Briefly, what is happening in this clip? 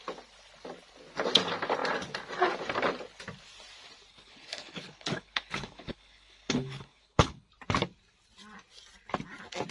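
Long bamboo poles knocking and scraping against each other and against bamboo posts as they are lifted and fitted into a frame: rustling, scraping stretches.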